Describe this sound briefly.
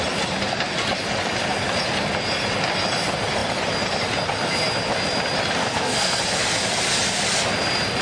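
Narrow-gauge steam train running past on curving track, its cars' wheels clattering over the rail joints. A thin high wheel squeal sets in during the later part.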